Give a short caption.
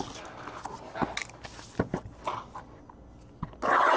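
Cardboard trading-card boxes and foil-wrapped packs being handled and set down on a table: scattered light knocks, taps and scrapes.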